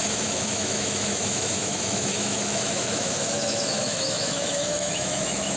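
Diesel fuel tanker truck engine running as the truck drives along a wet road, with its tyres hissing through the water on the tarmac. A faint whine rises a little in pitch about four seconds in.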